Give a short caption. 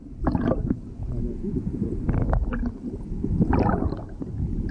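River water sloshing and gurgling close to the microphone in uneven surges, with wind buffeting the microphone.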